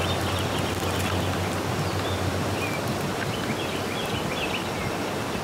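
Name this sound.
ambience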